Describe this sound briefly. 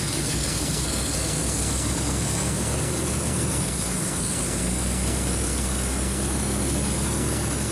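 Dodge Ram pickup's V8 engine running steadily just after starting, now firing on new spark plugs in place of gas-soaked ones.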